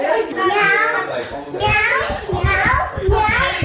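Young children's voices, calling and babbling at high pitch. A run of low thumps comes in the second half.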